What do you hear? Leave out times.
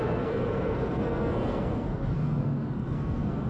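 Metrowagonmash-built metro train pulling away from a station: its traction motors whine in a stack of tones that climb steadily in pitch as it accelerates, over the rumble of the wheels on the rails.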